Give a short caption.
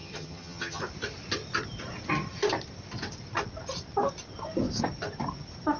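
Flock of young kienyeji chickens clucking while pecking maize grains off hard ground, with many quick pecking clicks.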